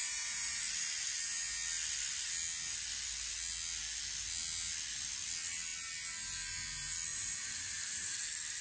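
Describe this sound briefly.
MicroTouch Solo cordless beard trimmer running steadily as it is worked over beard hair, a high-pitched whir that is far from quiet. Its blades are failing to cut the beard.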